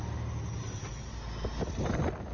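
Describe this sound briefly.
Peterbilt semi truck's diesel engine heard from inside the cab.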